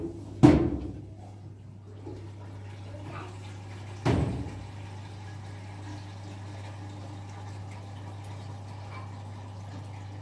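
A few sharp knocks, the loudest about half a second in and another near the middle, then a steady rush like running water.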